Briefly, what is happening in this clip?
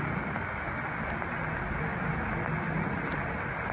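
Tecsun PL-660 shortwave receiver tuned to 27.105 MHz (CB channel 12) in AM, putting out steady band-limited static hiss through its speaker, with scattered faint clicks and crackles.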